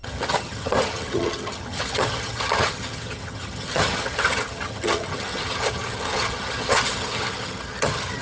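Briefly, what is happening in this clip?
A long curved machete chopping into a banana tree, about six sharp blows at uneven intervals with a few lighter knocks between them.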